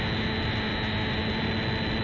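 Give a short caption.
Electric motor and propeller of an XK DHC-2 Beaver RC plane, heard up close from a camera on the airframe: a loud steady drone with a high whine over a noisy wash.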